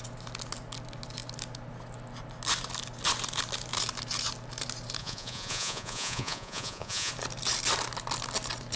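Foil trading card pack wrapper being torn open and crinkled by hand: irregular crackling rustles, coming in louder clusters from about two and a half seconds in, over a steady low hum.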